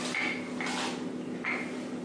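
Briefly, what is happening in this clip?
A wooden rolling pin with a turning barrel worked back and forth over pastry on baking parchment, giving short, sharp knocks and clicks at irregular intervals, about ten in all, as the pin and its handles rattle with each stroke.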